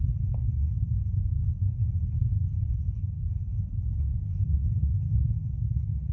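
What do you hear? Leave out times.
Distant Delta IV Heavy rocket launch: the three RS-68A booster engines heard as a steady low rumble.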